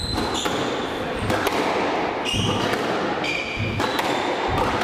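Squash rally: the ball cracks off rackets and the court walls at irregular intervals, and rubber-soled court shoes squeak in short chirps on the wooden floor as the players change direction.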